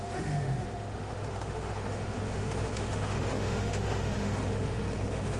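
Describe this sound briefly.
A steady mechanical hum with constant low tones.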